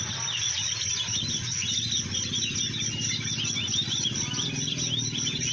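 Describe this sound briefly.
Small caged songbird twittering softly in quick, scratchy notes (ngeririk), over a steady high-pitched pulsing trill.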